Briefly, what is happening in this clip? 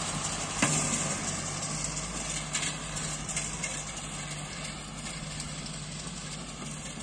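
Tractor engine running steadily as it pulls a working Bharat 1050 extra-wide baler, fading slowly as it moves away.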